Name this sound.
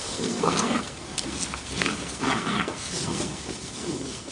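puppy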